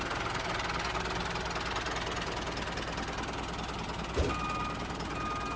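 Tractor engine running steadily, with one sharp knock about four seconds in. After the knock, an on-off reversing-alarm beep starts, at two steady pitches.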